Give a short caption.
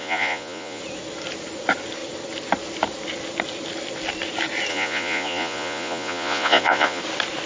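Knife slicing a seared tomahawk steak on a wooden board: scattered faint ticks and crackles.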